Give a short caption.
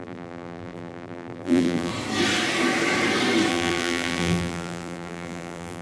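Toilet flushing in a public washroom stall.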